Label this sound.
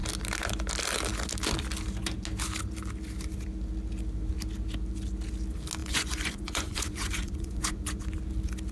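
slime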